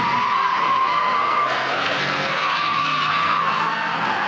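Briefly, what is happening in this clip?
Pickup truck engine revving hard with its rear tyres spinning and sliding on dirt and gravel, doing donuts.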